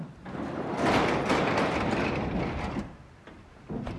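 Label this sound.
garage door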